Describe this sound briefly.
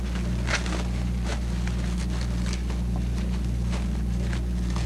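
Plastic sandwich wrapping crinkling and rustling as sandwiches are unwrapped by hand, in short scattered crackles, over a steady low hum.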